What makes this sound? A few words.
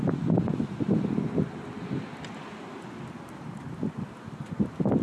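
wind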